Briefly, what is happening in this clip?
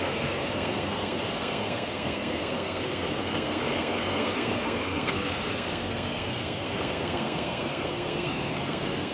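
Machinery of an organic fertilizer pellet production line running in a factory hall: rotary drum, fans and conveyors making a loud, steady mechanical noise.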